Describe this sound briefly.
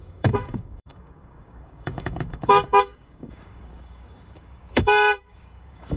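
Ram pickup truck horns honked again and again.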